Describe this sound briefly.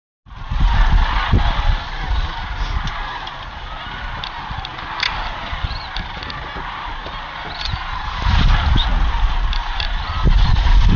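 A large flock of sandhill cranes calling, many rolling, trumpeting calls overlapping in a continuous chorus, with intermittent low rumbles on the microphone.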